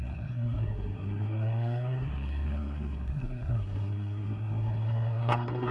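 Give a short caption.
Vehicle engine running inside the cab while driving, its note shifting up and down.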